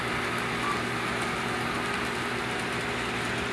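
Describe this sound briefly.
Two small electric model train locomotives running laps on a plastic oval track: a steady whir of their motors and wheels on the rails, with a steady low hum underneath.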